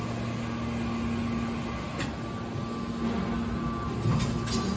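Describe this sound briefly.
Hydraulic scrap metal baler running: the steady hum of its hydraulic power unit.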